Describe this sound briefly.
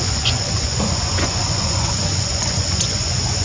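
Steady high-pitched chorus of forest insects, with a low background rumble and a few faint clicks.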